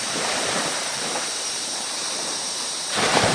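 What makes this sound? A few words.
ocean waves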